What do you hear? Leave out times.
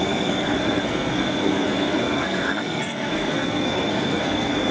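Metal lathe running and turning a round metal workpiece in the chuck: a steady machining noise with a constant high whine.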